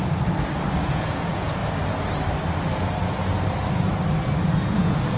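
Steady chorus of insects in a late-summer field, a constant high chirring, over a low, fluttering rumble.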